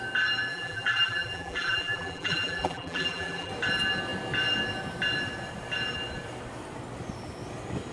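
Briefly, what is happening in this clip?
GO Transit bilevel commuter coaches rolling past close by, wheels clacking over rail joints.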